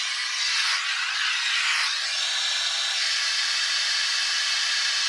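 Steady hiss of a lit gas forge's burner running.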